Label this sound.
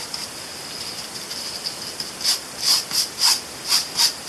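paintbrush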